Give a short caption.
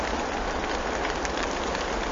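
Steady rain, heard from inside a fishing bivvy: a constant hiss with many small drop taps scattered through it.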